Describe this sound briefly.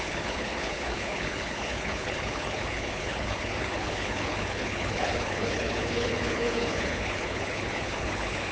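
Roller brake tester's motor-driven rollers turning a small truck's wheels, a loud steady rumble with a low hum.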